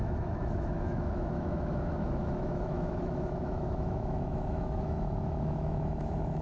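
GPX Legend Gentleman 200 motorcycle's single-cylinder engine running steadily while riding, with wind and road noise rushing over the microphone.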